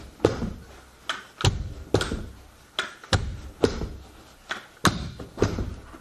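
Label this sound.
carpet kicker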